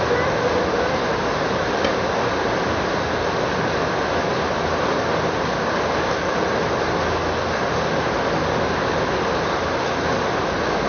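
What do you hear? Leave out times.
Steady, even rushing noise.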